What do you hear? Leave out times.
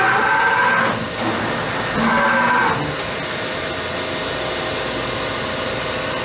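Bridgeport VMC-1000 CNC vertical machining center running, its spindle turning at 4000 RPM with a steady whine and hum.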